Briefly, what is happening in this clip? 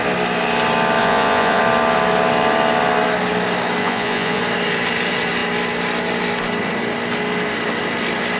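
An engine running steadily, its pitch drifting slightly up and down.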